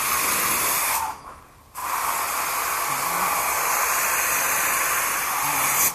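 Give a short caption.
A steady hiss that runs in long stretches, stopping and starting again several times with short breaks.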